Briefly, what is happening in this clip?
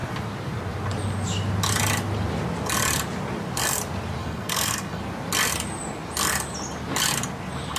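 Ratchet wrench clicking in short runs as bolts are tightened on a long-tail mud motor's drive housing fitted to a Honda GX200's crankshaft.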